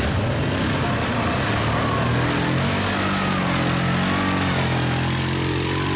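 Quad bike (ATV) engine revving up and down as it churns through deep mud, its pitch rising and falling.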